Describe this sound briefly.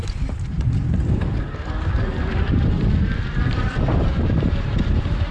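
Running shoes slapping the pavement in quick steps as a runner sets off.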